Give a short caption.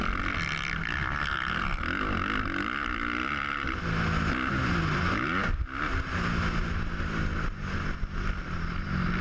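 Dirt bike engine heard from on the bike, revving up and falling back over and over as the rider accelerates out of turns and up hills and backs off for jumps and corners around a motocross track.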